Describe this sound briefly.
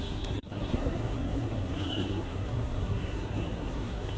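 Busy street-side ambience: a steady rumble of road traffic with indistinct chatter of people in the background.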